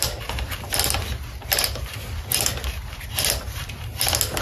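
King Dick socket ratchet clicking in about six short bursts, one every second or so, as it is worked back and forth to undo cylinder-head bolts.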